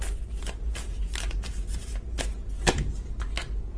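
A deck of tarot cards being shuffled by hand: an uneven run of short card slaps and flicks, two or three a second.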